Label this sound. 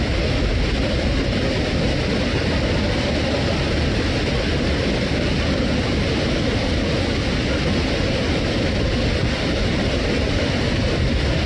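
rushing noise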